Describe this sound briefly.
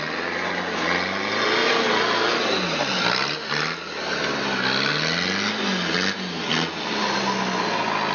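Toyota Hilux 3.0 turbo diesel engine working at low speed as the truck crawls over rock. The revs rise and fall again and again as the driver feeds throttle over the ledges.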